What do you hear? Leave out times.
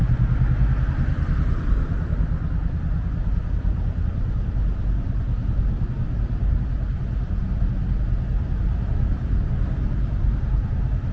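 Steady low rumble of city road traffic, cars running past on a busy street.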